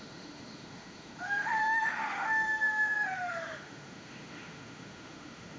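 A rooster crowing once, starting about one and a half seconds in: a drawn-out call of about two seconds that holds its pitch and drops away at the end.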